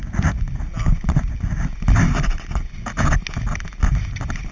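Rustling and rubbing of a rain jacket against the camera microphone, coming in uneven bursts about once a second, with a low rumble under it.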